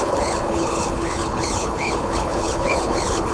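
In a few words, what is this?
model plane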